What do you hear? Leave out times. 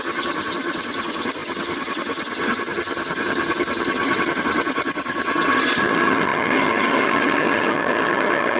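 CNC milling machine drilling a stud hole in an air-cooled VW engine case to fit a case saver insert. The spindle and drill make a steady cutting noise with a fast, even pulsing.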